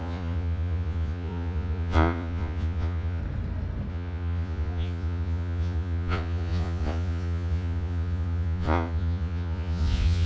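Steady low hum with a handful of light knocks and clicks scattered through it, the loudest about one and a half seconds in.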